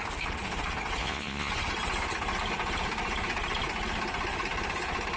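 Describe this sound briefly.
Sonalika tractor's diesel engine running steadily with a fast, even chug.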